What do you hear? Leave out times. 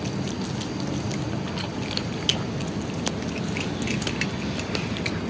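Domestic cats chewing dry kibble: a run of crisp, irregular crunches, with a few sharper cracks standing out.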